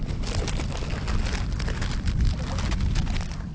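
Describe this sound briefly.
Wind buffeting the microphone in a steady low rumble, over rustling and clicks of camp gear and food packets being handled and pulled from a nylon stuff sack.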